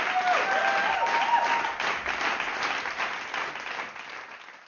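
A crowd applauding, with a short cheer about half a second in. The clapping dies away over the last couple of seconds and cuts off to silence just before the end.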